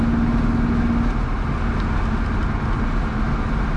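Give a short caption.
BMW roadster's engine running at a steady cruise, heard on board with road and wind noise.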